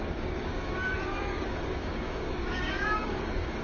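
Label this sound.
cat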